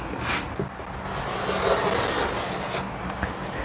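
Rotary cutter blade rolling through layered cotton fabric along the edge of a quilting ruler: a faint, soft rasping cut from about a second in until a little past three seconds.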